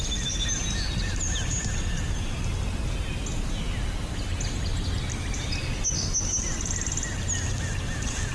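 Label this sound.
songbird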